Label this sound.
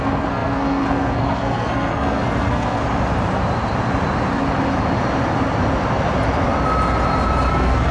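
freight train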